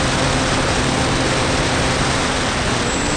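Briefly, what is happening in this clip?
Whine of an RC flying wing's motor and propeller heard from on board, over a steady rushing noise.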